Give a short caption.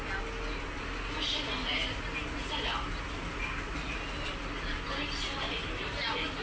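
Inside a NAW trolleybus under way.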